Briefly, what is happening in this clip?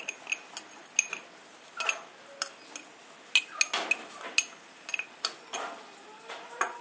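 A metal spoon clinking and scraping against a small glass bowl in light, irregular taps as spice powder is spooned out onto a glass plate.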